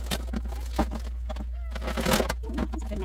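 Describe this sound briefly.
Low, indistinct talk between two people, with light rustling and knocks of toys and bags being handled and sorted.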